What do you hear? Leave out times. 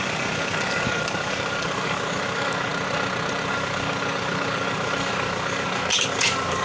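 Same Argon tractor's diesel engine running steadily as it drives a rear-mounted earth auger boring a sapling hole in stony soil.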